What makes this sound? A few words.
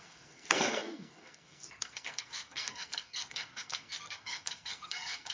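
ratchet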